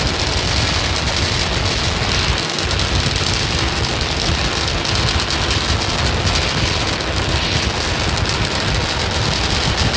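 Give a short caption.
Starship SN8's three Raptor rocket engines firing during ascent: a loud, steady roar with a heavy low rumble and a crackling edge.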